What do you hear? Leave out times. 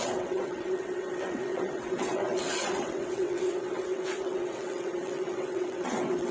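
Electric arc welding on a steel frame.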